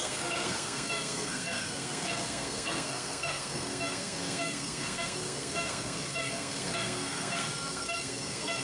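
Operating-room background: a steady hiss with a patient monitor's short pulse beep repeating evenly, about twice a second.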